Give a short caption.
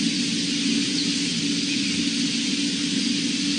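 Steady outdoor background noise by a pond: a low hum under a constant hiss, with a few faint, short high chirps.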